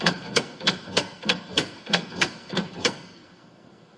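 Polaris Ranger front suspension knocking about a dozen times in a steady rhythm, roughly three knocks a second, as the front wheel is rocked back and forth by hand, then stopping. The clunk is the play from worn lower control arm bushings.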